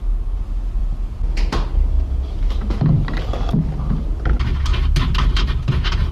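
Scattered plastic clicks and knocks, coming thicker and faster in the second half, as a Toyota GT86 tail-light unit is handled and pushed into place in the car's rear bodywork.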